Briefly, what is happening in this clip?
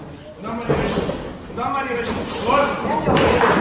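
Men's voices shouting at ringside in a large echoing sports hall during an amateur boxing bout, with a few thuds of gloved punches landing.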